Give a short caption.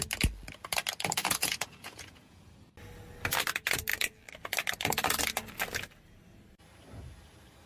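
Car tyre slowly rolling over and crushing plastic objects, a plastic toy and a plastic bottle, on asphalt. Two long runs of dense crackling and snapping plastic come first.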